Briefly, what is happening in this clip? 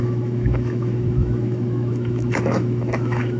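Fingers squishing, pinching and folding thick slime: irregular sticky clicks and crackles, often in small clusters, over a steady low hum.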